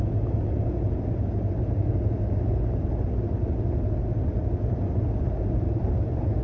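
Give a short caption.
Concrete mixer truck running with a steady low rumble and drone.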